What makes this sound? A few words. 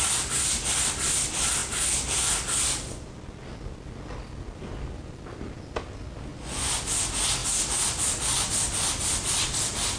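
scrub brush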